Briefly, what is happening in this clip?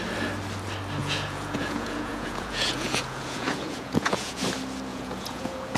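A man's breathing close to the microphone.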